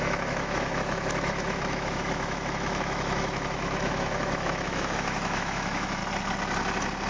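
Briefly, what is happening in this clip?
New Holland TC33D compact tractor's three-cylinder diesel engine running steadily.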